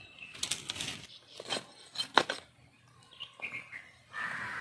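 Scattered sharp clicks and crackles of a singed cow head being handled and shifted on banana leaves, followed near the end by a denser scraping noise as a knife starts working on it.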